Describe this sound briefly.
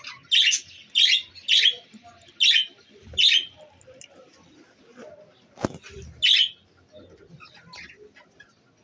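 A flock of budgerigars chirping and chattering.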